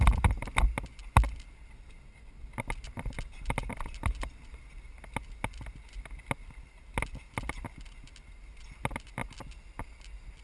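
Mountain bike rolling down a bumpy grass trail: irregular sharp knocks and rattles as the bike and helmet-mounted camera jolt over the ground, heaviest in the first second or so, over a steady low wind rumble on the microphone.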